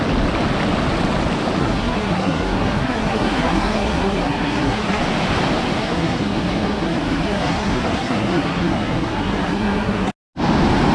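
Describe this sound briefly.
Ocean surf breaking and washing up a sandy beach in a steady rush.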